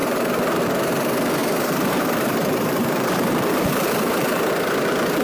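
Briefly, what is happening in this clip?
Kart engine running hard, heard from on board the kart.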